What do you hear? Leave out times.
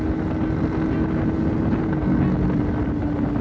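Motorcycle engine running steadily, with wind noise on the microphone.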